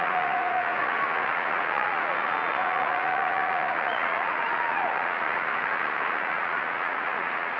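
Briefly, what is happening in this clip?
Large audience giving a standing ovation.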